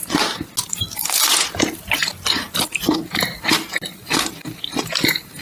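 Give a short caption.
Close-miked biting and chewing of a bacon cheeseburger on a sesame bun: a dense, irregular run of soft crunches and clicks, with a few louder bites standing out.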